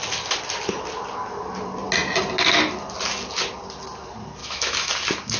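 Scissors snipping into a small crinkly packet and the wrapper being rustled, with a single sharp clatter about two seconds in as the scissors are put down on the tabletop.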